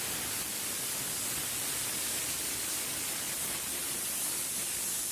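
Aluminium pressure cooker on the stove, steam escaping from its weight valve in a steady, high-pitched hiss: the cooker is up to pressure.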